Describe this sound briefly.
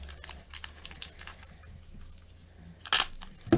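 Foil wrapper of a 2014 Bowman baseball card pack crinkling and tearing as it is handled and ripped open by gloved hands.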